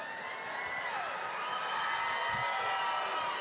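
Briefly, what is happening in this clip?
Theatre audience laughing.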